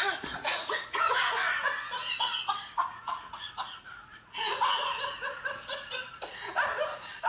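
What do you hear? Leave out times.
Plush laughing monkey toy playing its recorded laughter in long bouts.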